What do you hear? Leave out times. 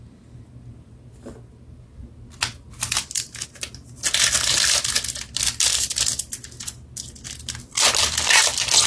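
Foil Pokémon TCG booster pack being torn open and crinkled by hand: light crinkles.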